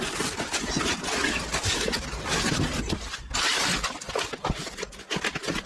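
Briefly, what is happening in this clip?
Cardboard packaging being handled: box flaps and a cardboard insert scrape, crackle and rustle as the box is opened and the packing lifted out.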